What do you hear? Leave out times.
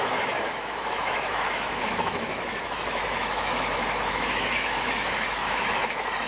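Express train's passenger coaches running past at speed: a continuous rushing rumble with wheels clattering over the rails.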